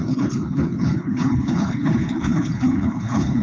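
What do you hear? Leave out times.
Alstom diesel locomotive passing close, its engine and wheels rumbling with regular clacks over the rail joints.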